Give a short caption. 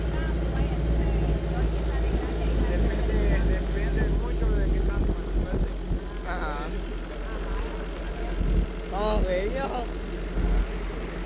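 Steady engine drone and road rumble of a moving truck, heard from its open back, with voices talking now and then in the background.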